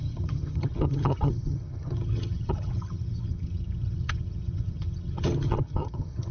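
Low rumble picked up on the kayak-mounted camera, with a steady low hum through the middle and a few sharp clicks and knocks.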